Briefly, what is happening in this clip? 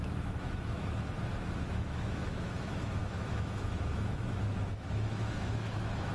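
Steady low outdoor rumble of wind on the microphone with vehicle noise underneath.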